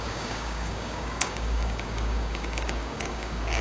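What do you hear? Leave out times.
A handful of sharp clicks and light taps as a glass jar is set under a plastic honey gate and the gate's lever is handled.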